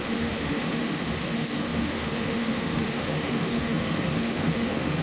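Steady sizzling hiss of raw mango pieces cooking in a kadai of hot mustard-oil tempering, over a low hum.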